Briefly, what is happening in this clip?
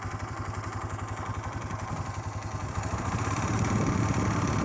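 Quad bike's four-stroke engine running at low speed under a light throttle.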